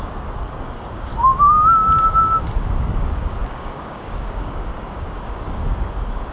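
A single short whistled note about a second in: it wavers upward and then holds steady for about a second. Under it is a steady low rumble of wind on the microphone.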